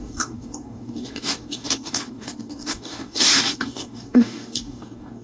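Close-up eating sounds of pizza: soft chewing with small scattered crackles, then a louder tearing rustle about three and a half seconds in as a slice is pulled apart, followed by one sharp tap.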